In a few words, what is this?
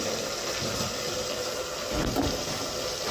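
frying pan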